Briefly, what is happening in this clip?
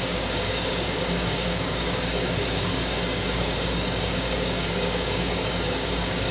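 Steady running rumble of a Long Island Rail Road M7 electric railcar heard inside its restroom, with a faint steady whine, broken by several short hisses.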